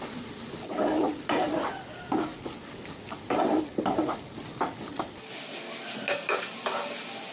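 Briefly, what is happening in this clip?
Wooden spatula stirring and scraping beaten eggs and cauliflower around a nonstick frying pan, in irregular strokes, over a faint sizzle as the eggs scramble and set.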